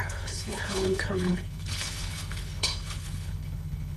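Artificial flower stems and leaves rustling and scraping as they are handled and pushed into a table arrangement, with one sharp click about three seconds in.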